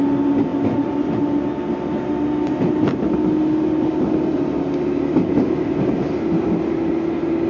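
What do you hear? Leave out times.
Japan's 415 series AC/DC electric multiple unit accelerating away from a station stop, heard from inside the carriage. The traction-motor hum rises steadily in pitch as speed builds, under train running noise that grows louder throughout.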